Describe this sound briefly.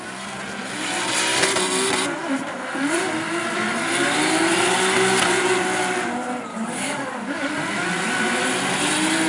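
Two drift cars sliding in tandem, their engines revving hard with the pitch sweeping up and down over and over, over the hiss and squeal of spinning, smoking tyres.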